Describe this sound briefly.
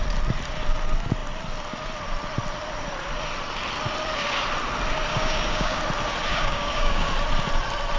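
Electric whine of an RC rock crawler's HobbyWing XeRun sensored brushless motor and drivetrain, pulling the truck over wet rock, rising and falling in pitch with the throttle.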